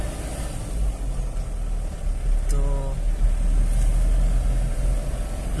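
Steady low rumble of a car's engine and road noise heard from inside the moving car, with a brief pitched sound about three seconds in.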